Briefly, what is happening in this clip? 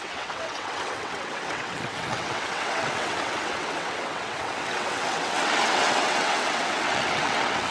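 Small sea waves breaking and washing up onto a sandy beach.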